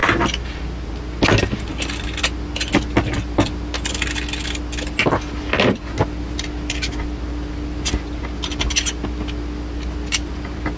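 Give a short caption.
Small metal parts and hand tools clicking and clinking irregularly as screws are driven by hand with a hex driver and a screwdriver into an aluminium RC crawler chassis rail and leaf spring mount.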